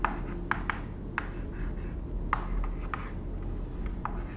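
Chalk writing on a blackboard: a run of short, sharp taps and scrapes as each stroke of the numbers is made.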